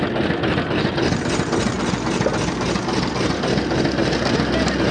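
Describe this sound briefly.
Engine-driven sugarcane juice crusher running steadily, its engine and geared rollers making a constant mechanical hum.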